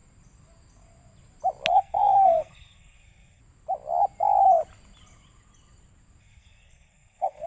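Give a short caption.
Spotted dove cooing.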